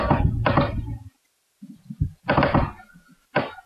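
Computer mouse buttons clicking: a pair of quick clicks near the start, a close cluster about two and a half seconds in, and a single click near the end, as folders are opened in a file dialog.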